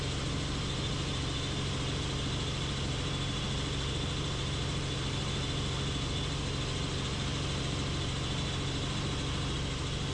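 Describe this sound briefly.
Helicopter in flight: a steady low drone of rotor and engine, with a faint high whine over it.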